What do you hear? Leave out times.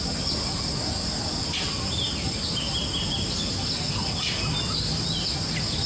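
Insects trilling steadily at a high pitch, with many short bird chirps over a low background rumble.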